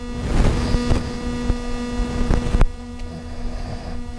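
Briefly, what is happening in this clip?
DJI Mini 3 Pro quadcopter hovering close by while it follows in Active Track, its propellers giving a steady hum.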